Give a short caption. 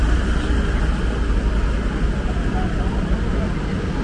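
Busy city street.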